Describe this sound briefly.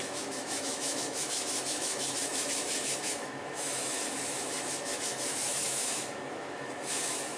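Continuous abrasive rubbing, like sanding, in fast repeated strokes, with a few brief pauses.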